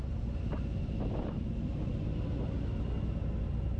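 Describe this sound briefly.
Heavy wind buffeting on the microphone over the low, steady drone of a vehicle moving at speed.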